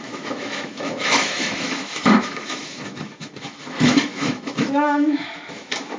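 Cardboard box being handled and rubbed by hand, with one sharp knock a little over two seconds in.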